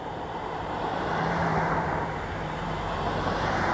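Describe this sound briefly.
Cars passing along the road.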